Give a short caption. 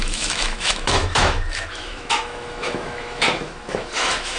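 Plastic bag rustling, with a few sharp knocks, as it is folded around a block of clay.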